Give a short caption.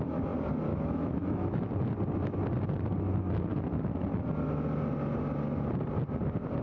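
Yamaha outboard motor running hard under load as it tows a water-skier, its engine note holding fairly steady with small rises and dips. Wind buffets the microphone and the wake rushes underneath.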